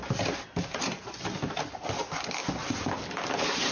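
Cardboard box being opened by hand, its top half scraping and sliding up off the bottom half: cardboard rustling and rubbing with many irregular light knocks.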